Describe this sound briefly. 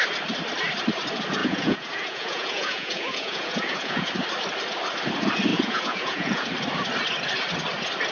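A crowded nesting colony of large waterbirds, many birds calling at once: clusters of short low calls and scattered higher chirps over a steady background hiss.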